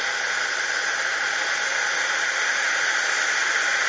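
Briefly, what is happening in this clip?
Eurocopter EC135 air ambulance helicopter starting up on the ground.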